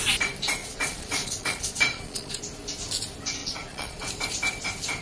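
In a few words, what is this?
plastic strip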